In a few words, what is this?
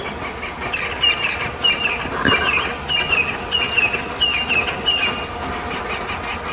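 bird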